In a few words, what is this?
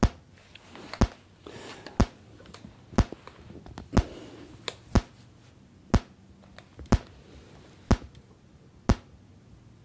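test pulse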